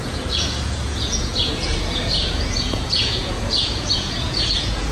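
Small birds chirping repeatedly, about two short high chirps a second, over a steady low background rumble.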